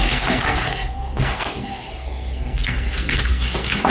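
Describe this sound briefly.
Clear plastic sheet protectors in a ring binder crinkling and flapping as pages are turned by hand, again and again with short quieter gaps between.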